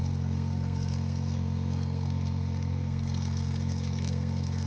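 A small electric water pump hums steadily as it feeds the shower, with water spraying from a handheld shower head and splashing.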